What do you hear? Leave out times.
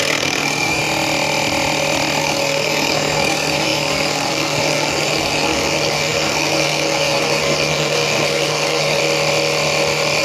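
Mini metal lathe running with a steady motor hum and whine while the tool cuts along a spinning piece of wood.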